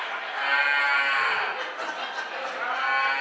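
Live comedy audience reacting to a punchline: a person in the crowd lets out two long, drawn-out vocal calls, each about a second long, over general crowd noise.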